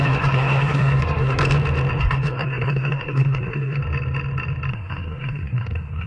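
Soapbox cart rolling on tarmac, heard from on board: a steady low rumble from the wheels under a rushing hiss that thins out after a couple of seconds as the cart slows, with frequent small rattles and clicks from the body.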